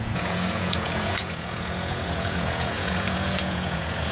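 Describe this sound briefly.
Telescoping handles of a bypass lopper being worked: a few short, sharp clicks as the spring-loaded pins lock into their detents.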